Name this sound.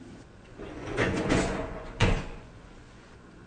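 dishwasher rack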